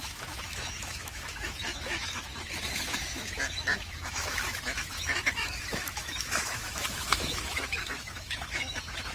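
Birds calling: many short calls overlapping from a mixed group of ducks and little corellas, over a steady low rumble.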